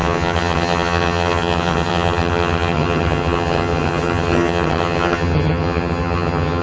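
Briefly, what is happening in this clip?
Freight train running on the rails as it draws away.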